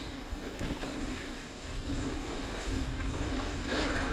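Steady wind rumble on an action-camera microphone during a mountain-bike ride, with the rolling noise of the bike on the trail underneath.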